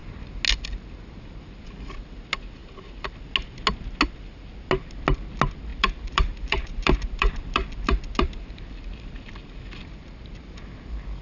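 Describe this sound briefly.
Hammer blows on wood, driving shims to wedge a wooden nest box into a hollow in a dead tree trunk.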